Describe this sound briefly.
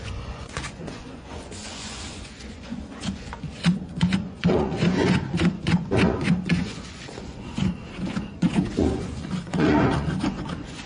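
Horse hoof being trimmed.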